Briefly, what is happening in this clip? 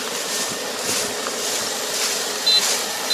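Rice combine harvester running.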